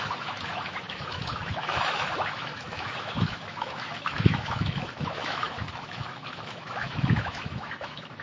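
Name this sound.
fish splashing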